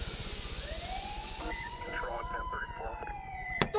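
Siren wailing in a slow sweep, its pitch falling, rising again and then falling, over a high hiss that dies away about two-thirds of the way through. A sharp click comes just before the end.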